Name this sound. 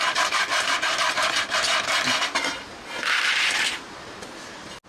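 scraping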